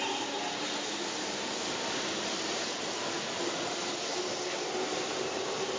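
Keihan Electric Railway electric commuter train pulling away from a station platform, picking up speed, with a steady mix of wheel, motor and carriage noise.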